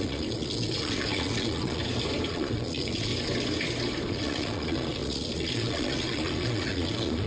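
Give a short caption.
Samsung top-load washing machine taking in water early in a quick wash cycle: a steady rush of water over a low hum.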